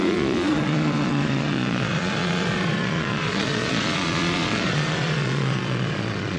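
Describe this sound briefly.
Ducati Streetfighter V2's 955 cc L-twin engine on its stock exhaust, accelerating hard through the gears: its pitch climbs and drops again and again with each shift, over a steady rushing noise.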